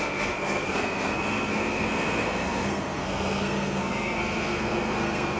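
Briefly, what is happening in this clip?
Six-wheeled off-road trial truck's engine working hard as the truck climbs a steep sandy slope.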